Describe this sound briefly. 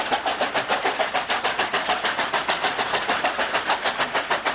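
Two steam locomotives, NSWGR 36 class 4-6-0 No. 3642 and 59 class 2-8-2 No. 5910, double-heading up a steep grade and working hard.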